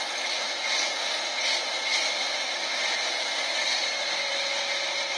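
Engine of a six-wheeled Ural truck running under load as it crawls over rocks, heard as a steady hissing drone, with a low hum coming up about three and a half seconds in.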